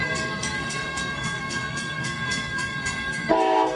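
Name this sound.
freight train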